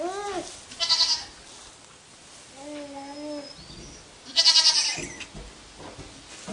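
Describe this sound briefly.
Goats bleating.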